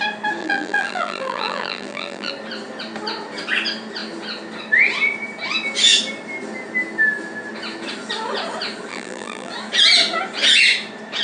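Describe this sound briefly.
Blue-fronted Amazon parrot calling and whistling in a string of varied pitched calls.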